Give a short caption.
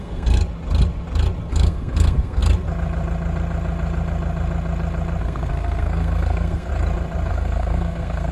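Powertrac Euro 55 tractor's diesel engine running steadily.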